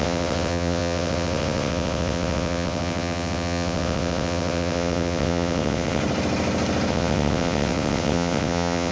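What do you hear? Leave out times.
Fishing boat's engine running steadily with an even, rapid beat.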